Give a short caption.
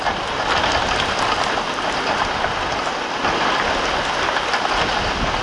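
Steady rain falling during a thunderstorm.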